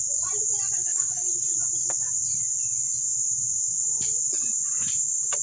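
A steady high-pitched insect chorus, crickets or cicadas, with faint voices and a few sharp clicks.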